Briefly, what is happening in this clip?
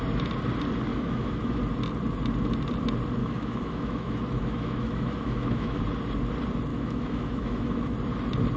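Fiat Panda Cross driving steadily on a snowy road, heard from inside the cabin: a continuous engine and tyre rumble.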